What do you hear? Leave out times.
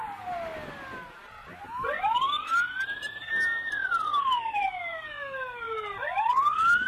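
Police siren wailing.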